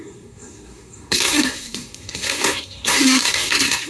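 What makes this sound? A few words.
plastic packaging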